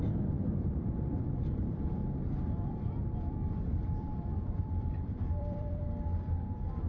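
Inside a jet airliner's cabin as it rolls along the ground after landing: the steady low rumble of the engines and the wheels on the pavement, with a few faint steady tones coming and going above it.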